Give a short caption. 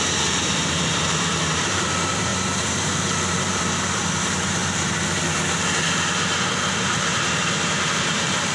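Maxxi Bimo Xtreme 2.0 L rice combine harvester running steadily while cutting and threshing rice.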